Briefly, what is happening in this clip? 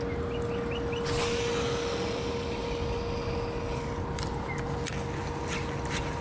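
A boat motor running steadily: a low rumble with a steady whine over it. A few sharp clicks cut through.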